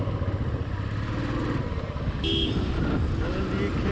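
Royal Enfield Classic 350's single-cylinder engine running steadily under way, with wind noise on the microphone. A short beep about two and a half seconds in.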